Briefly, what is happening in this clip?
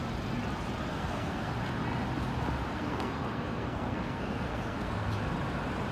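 Steady urban ambience with a low, even rumble of road traffic.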